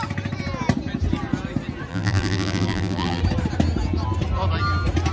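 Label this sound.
vehicle engine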